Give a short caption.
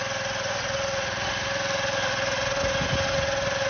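Walk-behind cultivator's small air-cooled petrol engine running steadily under load as its rotor hills soil onto potato rows.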